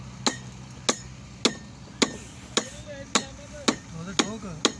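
Steady hammering, sharp strikes at about two a second.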